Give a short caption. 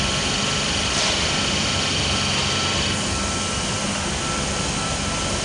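An NSW TrainLink V-set double-deck electric train standing at the platform, its air-conditioning and auxiliary equipment running with a steady hum and a faint high tone that comes and goes.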